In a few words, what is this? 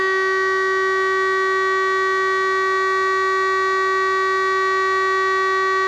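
siren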